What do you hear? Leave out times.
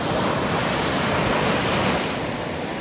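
Sea surf.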